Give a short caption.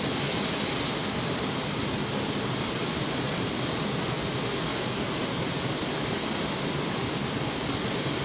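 Steady rushing, hissing noise of an automated car-body paint shop: water spray and machinery in the wash and dusting stations.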